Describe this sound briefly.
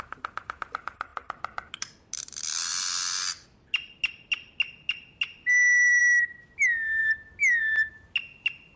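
Campo troupial (corrupião) singing loudly: clear whistled notes and downslurred whistles, broken by fast runs of rapidly repeated notes and a few harsh, rasping calls.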